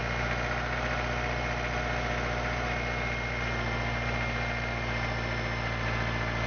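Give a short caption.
Kubota compact tractor's diesel engine running steadily while its loader holds up a heavy log.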